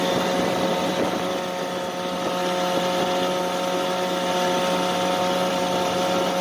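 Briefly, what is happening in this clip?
Boat's outboard motor running at a steady speed, a constant-pitched engine hum that drives the boat along the river.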